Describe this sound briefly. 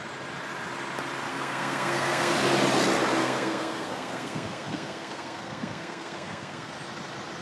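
Road traffic noise: a steady rush of engines and tyres.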